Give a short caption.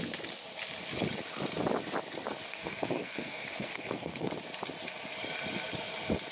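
Fish fillets sizzling in hot oil in a cast-iron skillet.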